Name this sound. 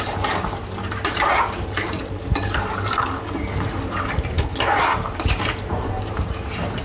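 ladle stirring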